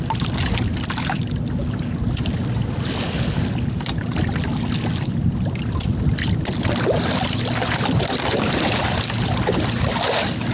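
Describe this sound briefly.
Sea water lapping against the hull of a small outrigger boat over a steady low rumble.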